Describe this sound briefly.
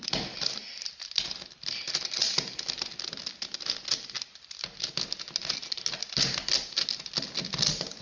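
A Megaminx puzzle being turned rapidly by hand to scramble it: a continuous irregular clicking and clacking of its plastic faces.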